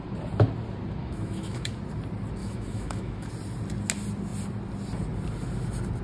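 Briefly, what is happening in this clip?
Unboxing handling sounds of a MacBook Pro: a couple of sharp knocks as the box and laptop are handled, a few light ticks.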